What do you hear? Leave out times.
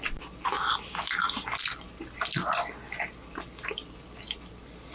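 Close-miked mouth sounds of a man chewing a mouthful of burger.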